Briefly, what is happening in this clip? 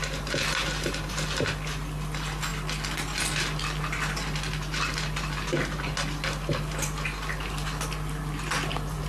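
Cats eating from ceramic food bowls: a tabby crunching dry kibble, with many small clicks of food and teeth against the bowl.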